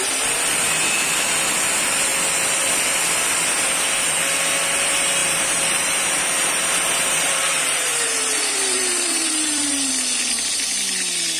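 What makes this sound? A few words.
angle grinder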